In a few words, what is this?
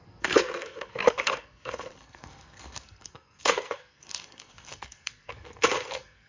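clattering objects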